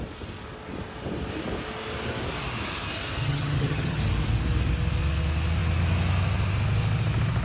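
Diesel engine of a decorated flatbed carrier truck running as it drives and turns close by, its low drone growing markedly louder about three seconds in. Wind buffets the microphone.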